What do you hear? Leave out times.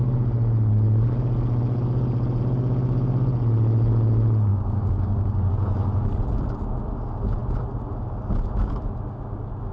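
Old pickup truck's engine and exhaust heard from inside the cab while driving.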